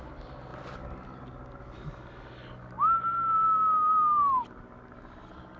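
A person whistling one long note about three seconds in: it rises quickly, holds for about a second and a half, and slides down at the end.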